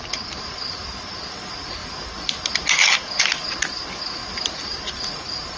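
Steady high chirring of crickets throughout. About two and a half to four seconds in comes a quick cluster of small clicks and one short scrape, as the parts of a Zastava M57 pistol are handled during reassembly.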